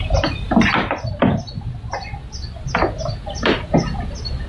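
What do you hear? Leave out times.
Scattered light clicks and knocks from rubber vacuum hoses and hand tools being handled in an engine bay.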